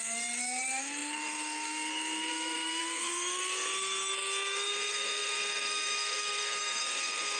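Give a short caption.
Small 12 V DC motor driven through a PWM speed controller, whining and rising in pitch in steps as the duty cycle is raised.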